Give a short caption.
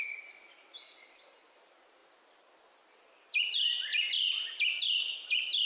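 Birdsong.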